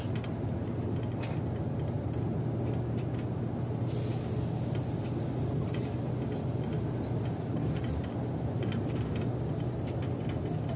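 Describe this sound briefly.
Volvo bus driving, its engine and road noise a steady low drone.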